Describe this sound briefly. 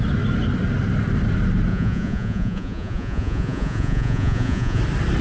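Street traffic ambience.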